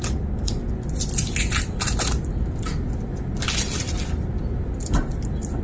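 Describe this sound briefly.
Thin plastic protective film being peeled off a steel watch bracelet and clasp: irregular crackling and rustling with scattered small clicks, in several short clusters.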